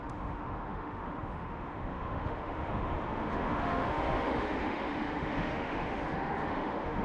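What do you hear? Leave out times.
Wind and road noise from an electric scooter riding at speed, heard through a chest-mounted action camera.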